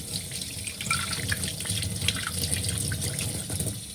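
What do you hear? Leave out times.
Kitchen tap running into a stainless steel sink with a wire rack, the stream splashing on the steel.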